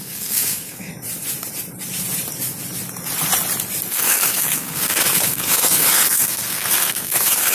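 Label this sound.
footsteps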